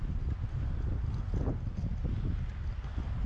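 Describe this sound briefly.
Steady low rumble of wind buffeting an action camera's microphone while riding, with scattered ticks and crunches from bicycle tyres rolling over a sandy dirt road.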